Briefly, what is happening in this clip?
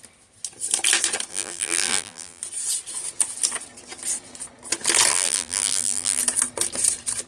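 Clear plastic protective film being handled and peeled off a mini PC's case, crinkling and rustling in irregular bursts.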